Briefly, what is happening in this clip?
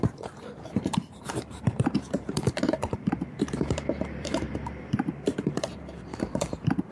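Typing on a computer keyboard: quick, irregular keystrokes.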